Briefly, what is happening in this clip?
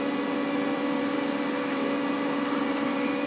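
A steady background hum with fainter higher tones above it, wavering slightly a couple of times.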